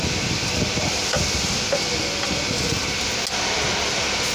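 A few light, scattered clicks of hands working plastic clips and fittings under a lifted plastic intake manifold, over steady low background noise.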